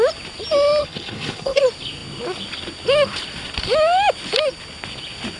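Young Beauceron puppies yelping and whining in play, a string of about seven short high cries that rise and fall in pitch, with a couple of sharp knocks in the second half.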